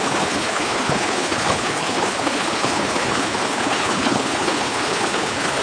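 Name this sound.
water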